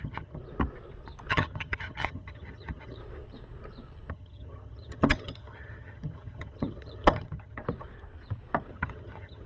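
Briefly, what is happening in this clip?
Irregular clicks, taps and scrapes of locking pliers and hands working at the spring clamp on the bottom hose of a plastic coolant reservoir tank.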